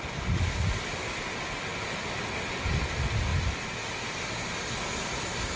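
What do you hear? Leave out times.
Small sea waves washing onto the shore in a steady rush, with wind gusting against the microphone several times in low rumbling bursts.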